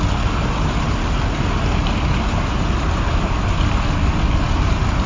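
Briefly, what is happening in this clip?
Steady outdoor background noise with a fluctuating low rumble, typical of wind buffeting the microphone; no distinct sound from the elephant.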